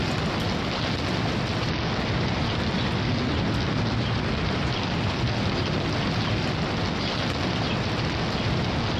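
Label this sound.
rain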